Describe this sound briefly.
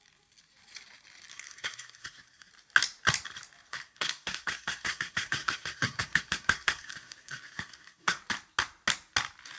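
A screwdriver repeatedly stabbing and striking a cardboard toy box with a plastic window, a long run of sharp clicks and cracks.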